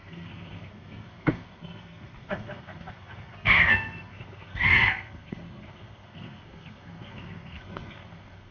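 Monkeys screeching: two loud, short screeches about a second apart near the middle, with a few fainter calls and clicks around them. A steady low hum of an old optical film soundtrack runs underneath.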